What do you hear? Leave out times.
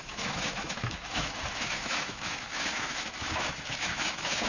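Clear plastic wrapping crinkling and rustling as a plastic-wrapped amplifier is handled and lifted out of its foam packing and cardboard box.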